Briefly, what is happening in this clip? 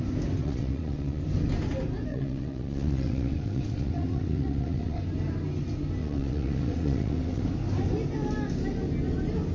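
City bus driving, heard from inside: the Volvo B290R's rear-mounted diesel engine runs under load, its pitch stepping up and down as it pulls through the gears.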